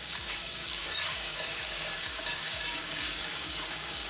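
Kitchen tap running in a steady stream into a glass bowl of black chickpeas in a stainless-steel sink. A hand stirs the chickpeas around in the rising water.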